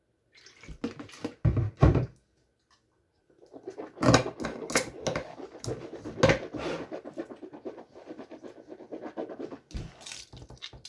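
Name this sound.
mouthwash rinse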